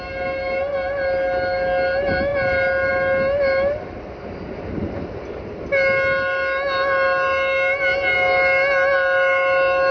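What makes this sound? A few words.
train horn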